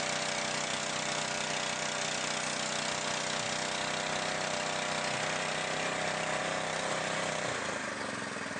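Small petrol engine driving a fish-feed pellet machine, running steadily with a loud clattering rattle. Near the end the sound thins out, then cuts off suddenly.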